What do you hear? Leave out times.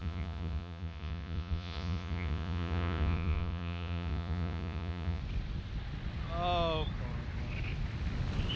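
Wind rushing and buffeting over the camera microphone in flight under a tandem paraglider, a steady low rumble.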